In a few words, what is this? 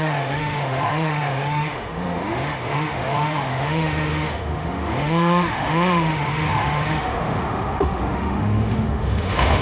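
chainsaw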